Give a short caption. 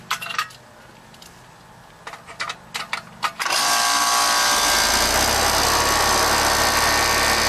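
Rheem 4-ton heat pump outdoor unit starting with a KickStart potential-relay hard-start kit on its compressor: a few clicks.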